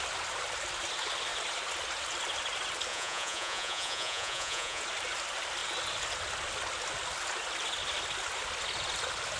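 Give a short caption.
Steady rush of a flowing river.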